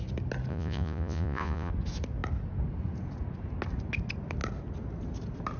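Pickleball paddles hitting a hollow plastic pickleball back and forth in a rally: sharp pops roughly once a second, six in all, with fainter clicks between them.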